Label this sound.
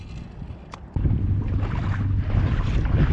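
wind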